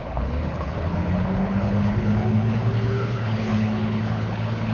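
Caterpillar 950F-2 wheel loader's six-cylinder diesel engine running as the machine drives, its note rising about a second in and then holding steady.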